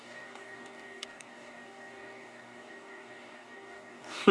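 Steady electrical hum with a few faint clicks as a small precision screwdriver's tip slips on the tiny screws of a plastic watch case; the cheap screwdriver does not fit. Near the end comes a brief, loud vocal sound.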